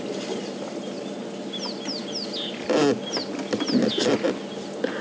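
A bird calling with a quick series of short chirps, each falling in pitch, repeated in little runs, with a couple of brief louder low sounds about three and four seconds in.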